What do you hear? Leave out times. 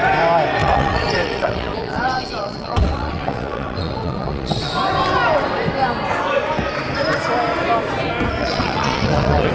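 A basketball bouncing at irregular intervals on a hardwood gym floor, under continuous overlapping voices of players and spectators in a large hall.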